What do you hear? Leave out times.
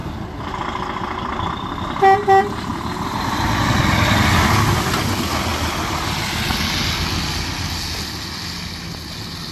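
DAF XF106 460 tractor unit's PACCAR MX-13 six-cylinder diesel pulling away and driving past, the engine note rising and falling as it changes gear.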